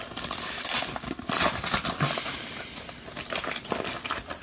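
Paper wrapper of an NBA Hoops basketball card pack being torn open and crinkled by hand, with two sharper rips about one and one and a half seconds in.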